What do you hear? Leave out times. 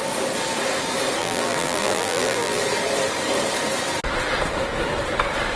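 Bike drivetrain spinning on a Wahoo KICKR CORE direct-drive smart trainer during a sprint at about 24–25 mph: a steady whir of the chain on the big chainring and small cassette cog. The trainer itself adds almost nothing, so the drivetrain is what is heard.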